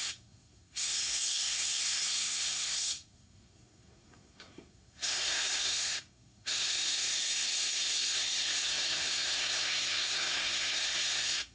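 Airbrush spraying basecoat: four bursts of hissing air as the trigger is pressed and let go, the last and longest lasting about five seconds, with near silence between them.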